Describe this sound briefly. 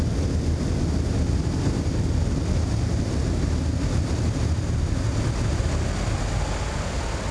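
A steady low rumble of road traffic.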